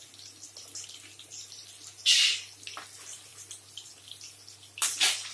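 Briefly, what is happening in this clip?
Rohu fish pieces shallow-frying in hot oil in a steel kadai: a quiet, steady sizzle with small crackles.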